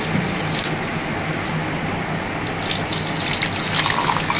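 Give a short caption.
Whey and soft chhena curds poured from a kadhai into a muslin-lined strainer.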